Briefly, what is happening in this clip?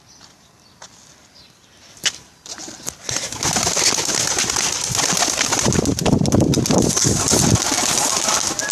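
Çakmaklı pigeon's wings flapping as it takes off: a few sharp clicks.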